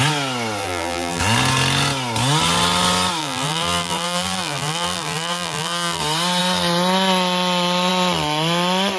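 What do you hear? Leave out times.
Stihl MS 440 two-stroke chainsaw revving up and down again and again.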